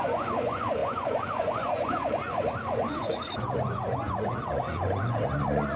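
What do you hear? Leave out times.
Emergency vehicle siren in a fast yelp, its pitch sweeping rapidly up and down without a break.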